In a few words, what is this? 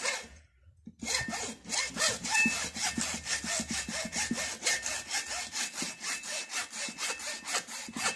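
hacksaw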